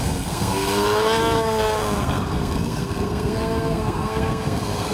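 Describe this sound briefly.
Yak-55 aerobatic plane's engine and propeller during aerobatic flight.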